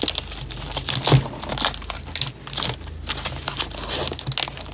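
Scissors cutting open the sealed wrap of a cardboard trading-card box, with irregular crinkling and tearing of the packaging. The sharpest crackles come about a second in.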